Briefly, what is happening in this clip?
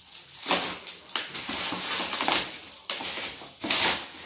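Plastic bubble-wrap packaging crinkling and rustling as it is handled and pulled open by hand, an uneven run of crackles.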